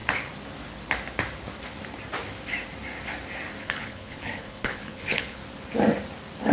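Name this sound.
dog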